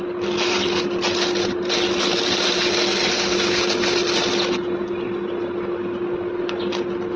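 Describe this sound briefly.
Crumpled paper packing and a clear plastic bag rustling and crinkling in several bursts as small ceramic figurines are unwrapped by hand, over a steady low hum.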